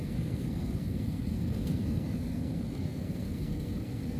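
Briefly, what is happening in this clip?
Steady low rumble of engine and airflow noise inside the passenger cabin of a Boeing 737 on final approach, with a faint steady hum.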